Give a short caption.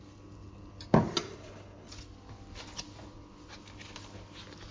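Wire whisk beating eggs in a stainless steel bowl: a long, fast run of metallic clicking and scraping that stops with one loud clack.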